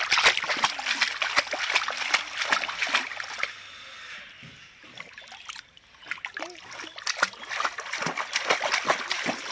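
Swimming-pool water splashing and sloshing as a baby is pushed through it, paddling with his hands. The splashing comes in two spells: a busy one over the first few seconds, a quieter lull around the middle, then more splashing until near the end.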